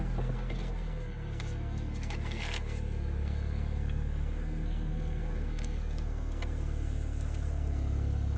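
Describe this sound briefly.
A few handling clicks and knocks.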